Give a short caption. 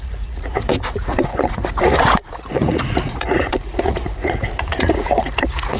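Scattered knocks and clicks of an aluminium landing-net pole being handled against a fibreglass boat's bow, over a low steady rumble.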